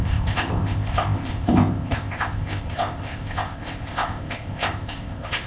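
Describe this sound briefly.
Hand-pumped hydraulic engine crane being worked.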